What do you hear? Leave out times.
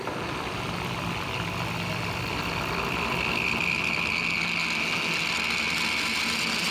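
Metal lathe running with a drill in the tailstock boring into the centre of a spinning metal workpiece.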